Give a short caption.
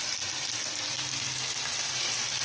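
Chopped onions frying in a little oil in a kadai, a steady sizzle with small crackles, as they cook down toward reddish-brown.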